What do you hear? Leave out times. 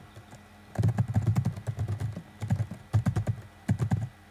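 Typing on a computer keyboard.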